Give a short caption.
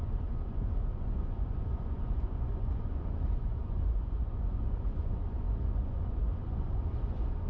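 Steady road noise inside a car cruising at highway speed: low tyre and engine rumble with a few faint steady tones over it, unchanging throughout.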